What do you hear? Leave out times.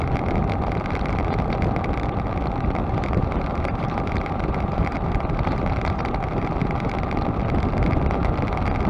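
Motorcycle cruising steadily on the highway, heard from a camera mounted on the bike: wind rush and road noise over the engine, with a steady high whine.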